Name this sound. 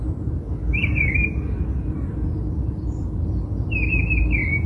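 bird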